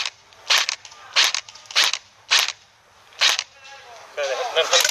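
Airsoft replica firing six single shots, each a sharp pop, spaced a little over half a second apart. Near the end comes a quicker cluster of pops.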